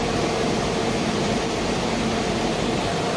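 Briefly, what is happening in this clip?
Waste-tire rubber powder production line running: fine-powder grinding mills and their electric motors give a loud, steady mechanical drone with a steady hum.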